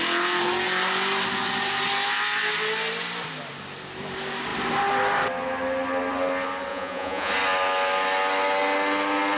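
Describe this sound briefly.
Race car engines at hard throttle on a hillclimb, several cars in turn, each engine's pitch climbing and dropping again and again. The sound changes abruptly a few times as one car's run gives way to the next.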